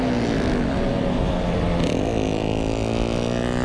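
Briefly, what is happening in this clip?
Motorcycle engine running under way at highway cruising speed in third gear, among other motorcycles, with wind rushing over the microphone.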